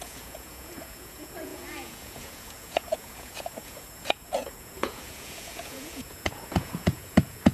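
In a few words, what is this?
grilling snails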